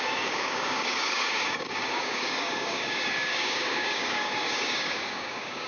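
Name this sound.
jet engine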